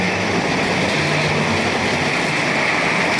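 Fried snack production line machinery running steadily, including a rotating stainless steel drum that discharges fried bugle chips into a crate: a constant mechanical noise with no change in pace.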